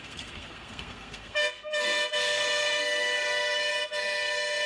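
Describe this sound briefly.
Bus horn sounding with a two-note tone: a short blast.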